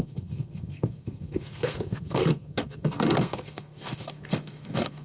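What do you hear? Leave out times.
Hands knocking and pressing a carpeted panel into place.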